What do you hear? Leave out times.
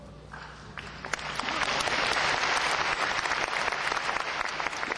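Audience applauding.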